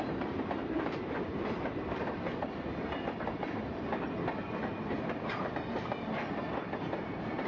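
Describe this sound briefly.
Freight train of steel gondola cars rolling past close by: a steady rumble of wheels on rail, with scattered sharp clicks as wheels pass over rail joints.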